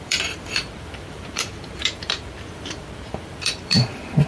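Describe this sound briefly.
Flat cone wrench clicking and clinking against the axle cone and locknut of a Shimano 3CC three-speed bicycle hub as it is fitted and turned.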